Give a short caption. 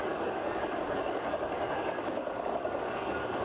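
Intermodal freight train of trailers on flatcars rolling past, a steady rush of steel wheels on rail with fast irregular clicking.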